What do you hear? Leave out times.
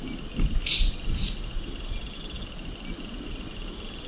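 Insects chirping steadily in the background in fast high pulses.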